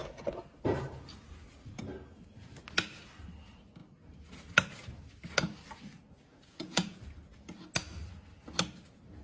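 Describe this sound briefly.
Farrier's hoof knife paring and scraping the horn of a horse's hoof.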